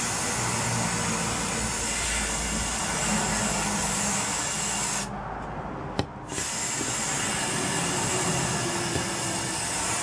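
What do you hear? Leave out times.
Blast cabinet gun shot blasting a metal part: a loud, steady hiss of compressed air and abrasive.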